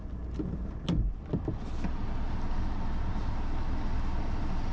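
Inside a parked car: a low steady rumble with a few sharp knocks about a second in, then from about two seconds a steady rushing hiss.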